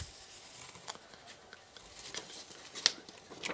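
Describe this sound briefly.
Paper sheets rustling and crinkling as they are handled and lifted out of a cardboard box.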